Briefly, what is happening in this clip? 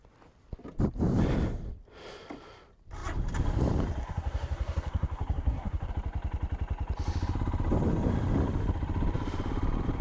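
Royal Enfield Himalayan's single-cylinder engine starting.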